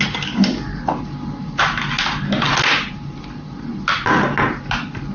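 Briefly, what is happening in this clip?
Hard plastic clicking and rattling from the guide combs and trimmer attachments of a Kemei KM-600 grooming kit being handled and fitted against their plastic stand. The sounds come in irregular clusters, with the trimmer's motor not running.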